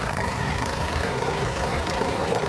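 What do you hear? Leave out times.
Honda GX270 gas engine running steadily on a Wacker Neuson DPU 5045 reversible plate compactor, with the plate vibrating against asphalt in a fast, even pulse as the machine is walked across the pavement. The GX270 replaces the compactor's original diesel engine.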